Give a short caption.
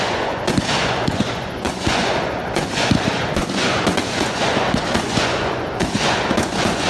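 Fireworks display.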